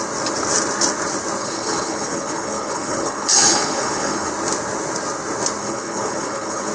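Fingers rubbing white glue over a styrofoam ball, with light ticks from the bamboo skewer legs being handled. One sharp knock with a short ring about three seconds in.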